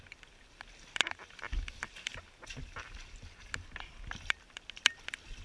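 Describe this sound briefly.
A pickaxe and shovels digging into waterlogged, muddy soil.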